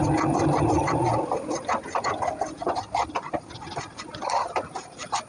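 Wooden spatula stirring and scraping a damp semolina and coconut mixture around a kadai: faint, irregular scratchy strokes.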